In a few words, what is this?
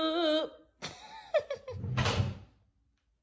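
singing voice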